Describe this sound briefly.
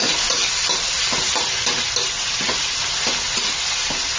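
Onion, tomato, ginger and garlic sizzling in hot oil in a metal wok.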